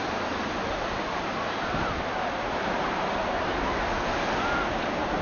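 Ocean surf breaking and washing up on a sandy beach: a steady, even rush of waves.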